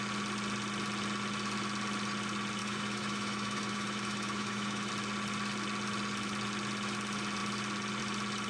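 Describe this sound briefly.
16mm film projector running: a steady, unchanging mechanical hum with a low tone and a higher whine held throughout.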